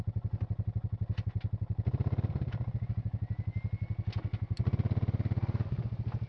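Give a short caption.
Honda ATV engine idling steadily.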